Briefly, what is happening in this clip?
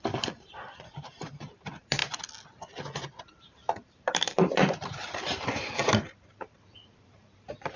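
Packaging of a boxed fashion doll being handled: rustling and scraping of the cardboard box and insert with sharp clicks, in bursts separated by quieter pauses. The longest burst comes first.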